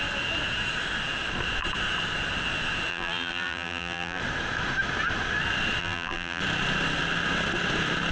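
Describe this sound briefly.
Street riding noise heard from a bicycle: a steady hiss of road and wind noise with traffic around, and a steady high whine underneath. A few sharp knocks or rattles come through.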